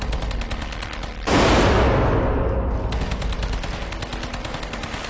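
Rapid machine-gun fire, about ten rounds a second, in long bursts, with a sudden loud blast about one and a half seconds in over the wartime air-raid imagery.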